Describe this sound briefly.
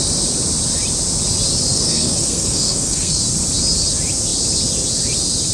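Outdoor insect chorus: a steady high-pitched trill with groups of repeated chirps, over a low steady rumble.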